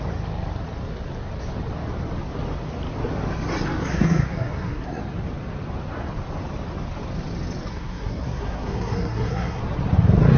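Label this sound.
road traffic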